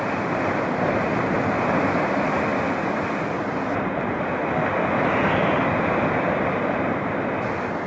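Sea surf breaking and surging over shoreline rocks: a steady rush of churning, foaming water that swells a little about four and a half seconds in.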